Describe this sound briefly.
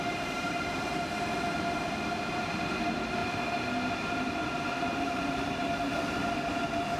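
ICE 3 high-speed electric train pulling out slowly: a steady whine of several tones from its electric traction equipment over wheel and running noise.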